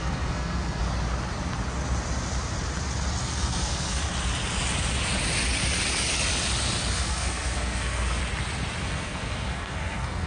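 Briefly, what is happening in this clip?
A vehicle passing on a wet street.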